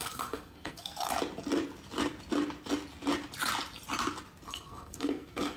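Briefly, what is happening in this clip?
Thin ice being bitten and chewed: a rapid run of crisp cracks and crackles as thin ice shells snap between the teeth.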